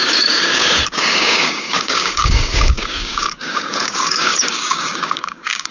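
Spinning reel being wound in, a continuous mechanical whirr with small clicks, as a hooked fish is reeled toward the bank. About two and a half seconds in there is a short low thump from handling.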